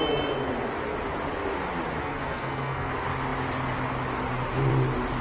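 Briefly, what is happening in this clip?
Road traffic going by: car engines rising and falling in pitch as vehicles pass, over a steady rush of noise.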